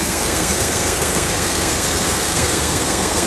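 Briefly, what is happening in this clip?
Multicrop thresher running steadily under load: a loud, even rushing noise of the machine at work, with grain pouring out of its outlet chute.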